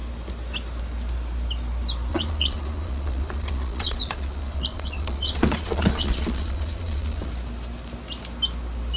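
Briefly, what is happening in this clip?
Week-old chicks peeping: many short, high, scattered peeps over a low steady hum.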